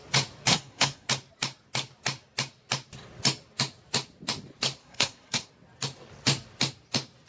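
Repeated hammer blows on an iron rod set against a ceiling fan motor's bearing, driving the worn, noisy bearing out of its housing. There are about three blows a second, with a short pause about five and a half seconds in.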